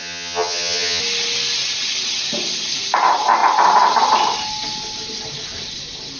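A pat of butter sizzling as it melts in a hot non-stick frying pan on a gas burner, a steady hiss that slowly dies down. A brief louder sound comes about three seconds in.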